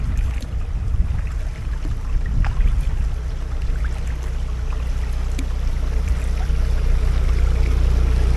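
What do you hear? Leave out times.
Motor boat engine running steadily close by, under wind rumbling on the microphone.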